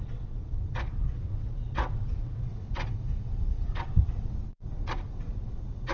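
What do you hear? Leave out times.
Clock ticking at an even, steady rhythm, over a low hum.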